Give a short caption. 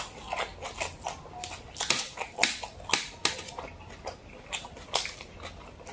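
Close-miked eating sounds of jajangmyeon, noodles in black bean sauce: wet chewing and lip smacking in an irregular run of sharp smacks. Chopsticks clicking against the metal tray.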